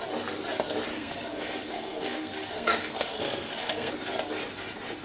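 Sugar syrup boiling hard in a metal pot while a metal spoon stirs it, clicking and scraping against the pot, with one sharper ringing clink about two and a half seconds in. The syrup is still short of the thread stage.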